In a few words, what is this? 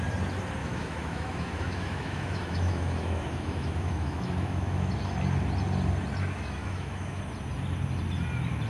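outdoor ambience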